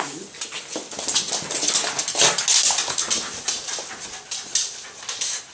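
A beagle playing and scrambling about with a plush toy monkey: a run of quick clicks, rattles and rustles, loudest about two and a half seconds in.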